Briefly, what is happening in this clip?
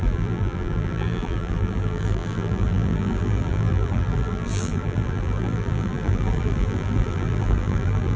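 Steady low rumble of a car, heard from inside the cabin.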